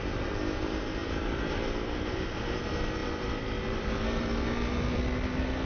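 Motorcycle engine running under way, with wind rushing over the helmet-mounted microphone. The engine note climbs slowly, then drops near the end.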